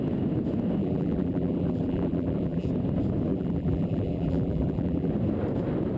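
Heavy wind buffeting on the camera's microphone from a fast bicycle descent: a loud, steady, low rumble with no break.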